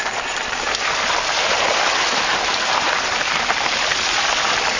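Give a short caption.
Mountain bike tyres rolling over a gravel track: a steady crunching hiss of loose stones, with many small clicks and rattles.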